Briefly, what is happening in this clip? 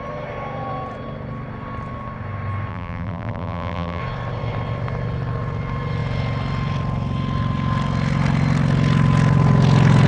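Kamov Ka-26 helicopter, with its coaxial rotors and twin nine-cylinder radial piston engines, flying a low pass.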